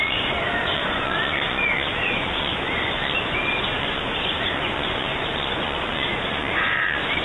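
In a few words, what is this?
bird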